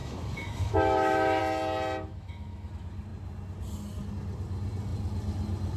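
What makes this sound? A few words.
freight train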